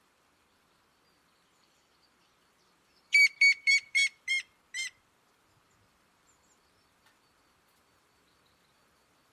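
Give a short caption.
Grey-headed woodpecker singing.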